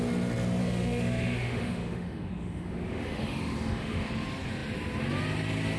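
Toro TimeCutter zero-turn mower engine running steadily. About two seconds in its pitch sinks and the sound eases off, then it glides back up and runs steady again from about five seconds in.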